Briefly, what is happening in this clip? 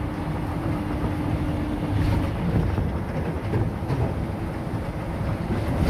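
Cabin running noise of an Osaka Metro New Tram rubber-tyred automated guideway car under way: a steady low rumble.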